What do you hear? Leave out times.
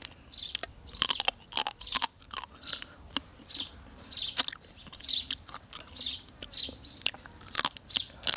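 Close-up eating sounds of blue swimmer crab legs being bitten, cracked and sucked, with many sharp irregular cracks of shell and wet chewing.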